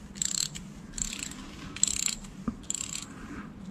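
Freshly rebuilt, lightly greased 7-speed bicycle freewheel turned by hand in short strokes, its pawls ratcheting in five quick bursts of rapid clicks about a second apart. Really not loud.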